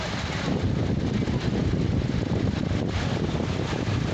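Tractor engines running steadily as a low rumble, with wind noise on the microphone.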